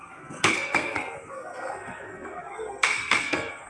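A wooden baton striking the back of a large curved chopping blade, driving it through fish into a wooden chopping block. The blows are sharp knocks with a short metallic ring: two a little after the start and three in quick succession about three seconds in.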